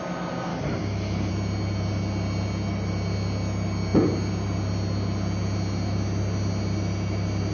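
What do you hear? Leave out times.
Mechmate CNC router spindle milling S355MC steel plate with a small endmill: a loud cutting sound with several steady high tones.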